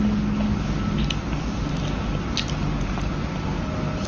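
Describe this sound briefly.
Close-up mouth sounds of a person biting and chewing a mouthful of fried noodles, with scattered short clicks.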